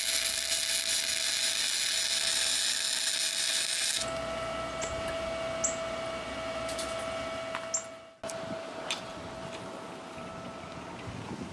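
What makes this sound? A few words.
MIG welder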